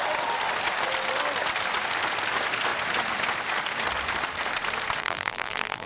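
A large audience applauding steadily, a dense wash of many hands clapping, easing off slightly near the end.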